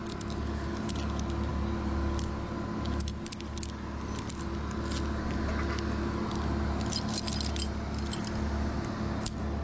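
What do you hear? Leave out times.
Metal climbing hardware, carabiners and clips on a tree climber's harness, clinking and jingling in small scattered clicks as he moves, over a low gusting wind rumble and a faint steady hum.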